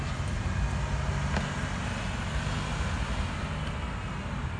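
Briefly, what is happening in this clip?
Road traffic: a car passes by.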